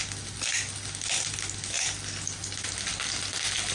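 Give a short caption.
Salmon fillets frying in hot oil in a nonstick pan.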